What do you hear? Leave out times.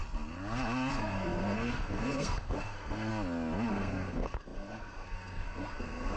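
KTM 150 two-stroke dirt bike engine revving up and down over and over.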